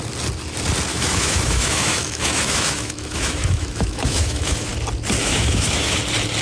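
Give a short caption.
Plastic bag crinkling and rustling as it is handled.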